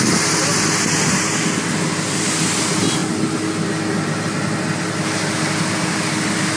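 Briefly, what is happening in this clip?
Street sweeper truck running: a steady engine hum under a broad, even hiss.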